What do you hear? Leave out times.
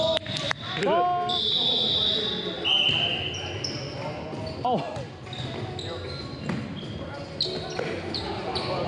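Indoor volleyball in an echoing gym: players' voices and calls across the hall, sharp smacks of the ball being hit and bouncing on the hardwood floor, and repeated brief high-pitched squeaks.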